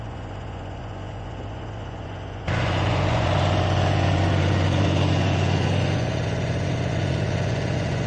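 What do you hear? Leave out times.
Small tractor engine running steadily while pulling a rotary tiller through the soil. The loudness steps up and down abruptly several times.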